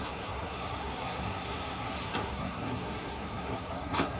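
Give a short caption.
Concrete mixer truck's engine running steadily at the rear of the truck, with sharp metallic clanks from the discharge chute.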